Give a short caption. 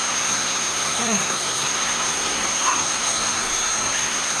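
Rainforest ambience: a steady rush of running water under a constant high insect drone.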